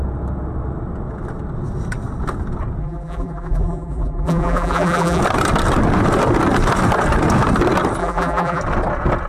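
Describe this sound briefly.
A vehicle running along the road with steady engine and road noise.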